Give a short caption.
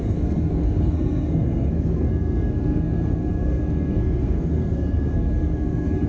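Airliner engines running during the climb after takeoff, heard inside the cabin as a loud, steady rumble with several steady humming tones.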